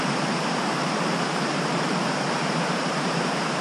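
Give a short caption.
Creek water rushing steadily at a waterfall.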